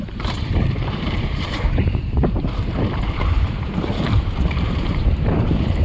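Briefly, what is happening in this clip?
Mountain bike riding fast down a wet gravel path: steady wind buffeting on a helmet-mounted camera's microphone, with tyre crunch and frequent short knocks and rattles from the bike over the rough surface.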